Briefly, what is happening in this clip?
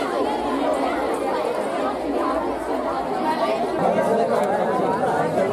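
Several people talking at once, loud overlapping chatter.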